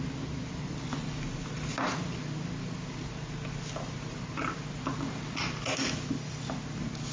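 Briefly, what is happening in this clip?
Two halves of a 3D-printed plastic cylindrical coupling being fitted together by hand, its locking tabs slotted in and turned.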